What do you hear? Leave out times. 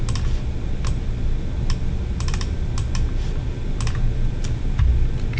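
Computer mouse clicking at irregular intervals, about a dozen short sharp clicks, some in quick runs of two or three, over a low steady background hum.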